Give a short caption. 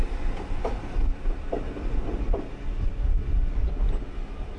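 Single-car diesel railcar of the Wakasa Railway running along the track, its wheels clicking over the rail joints. It grows louder.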